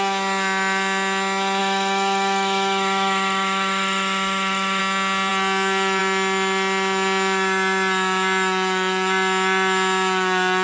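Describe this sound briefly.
Moki 61 LS two-stroke glow engine with a ringed, Schnuerle-ported piston, driving a propeller.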